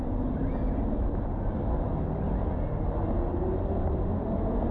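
Steady outdoor street ambience: a low rumble of motor traffic, with one engine's tone rising slowly partway through.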